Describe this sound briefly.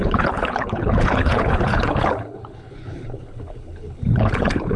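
Scuba diver breathing underwater through a regulator.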